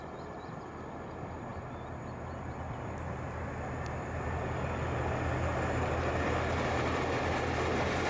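Diesel train approaching, its engine's steady low drone and the rush of its running growing louder.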